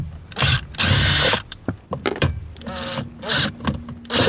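Makita cordless impact driver fitted with a 7/16 socket, run in reverse in several short bursts to back out the bolts under the steering column cover. The longest and loudest burst comes about a second in.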